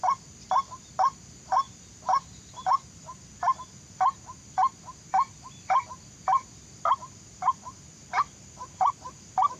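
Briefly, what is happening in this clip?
White-breasted waterhen call.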